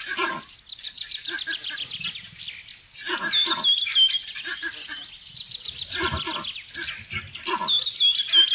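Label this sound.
bird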